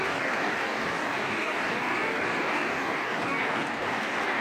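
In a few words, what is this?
applause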